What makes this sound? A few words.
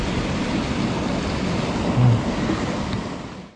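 stream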